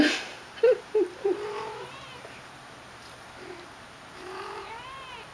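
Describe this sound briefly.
Young Persian kittens mewing as they tussle.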